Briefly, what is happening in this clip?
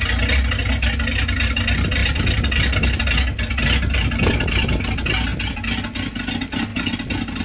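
V8 sterndrive boat engine running on the trailer with hose-fed cooling water, exhaust from twin transom pipes.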